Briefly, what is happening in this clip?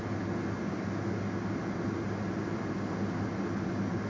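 Cabin noise of a Boeing 777-300ER with its GE90-115B turbofan at idle: a steady hum with a few low droning tones, heard through the cabin wall by the wing.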